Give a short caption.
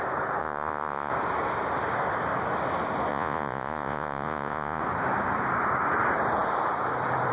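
Steady road and wind noise inside a car driving at highway speed.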